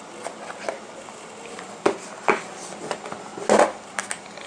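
Hands handling a new iPhone 4 and its box packaging: scattered light clicks and taps, with one louder knock a little past three and a half seconds in.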